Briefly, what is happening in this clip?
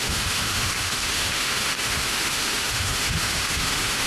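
Spring water falling over rocks and splashing into a shallow pool: a steady splashing hiss.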